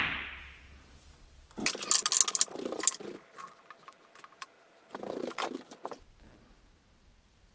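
A cue tip strikes the pool cue ball with a click, and a split second later the cue ball clacks sharply into an object ball. About one and a half seconds in comes a stretch of clattering, with a shorter burst of noise a few seconds later.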